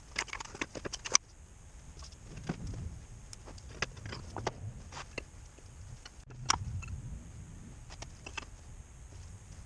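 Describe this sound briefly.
Metal internal parts of a JATCO JR403E automatic transmission being pulled from the case and set down on a steel workbench: irregular clinks, knocks and scrapes.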